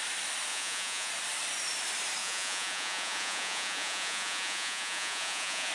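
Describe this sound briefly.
Steam locomotive Tornado, an LNER Peppercorn class A1 Pacific, blowing off steam: a loud, steady hiss of escaping steam.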